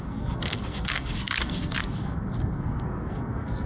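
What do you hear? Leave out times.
Click-type torque wrench being set to 25 newton meters.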